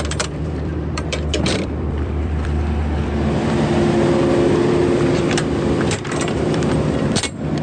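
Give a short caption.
An idling diesel truck engine drones steadily while the refrigerated trailer's swing doors are opened, with sharp metal clanks and rattles from the door hardware a few times.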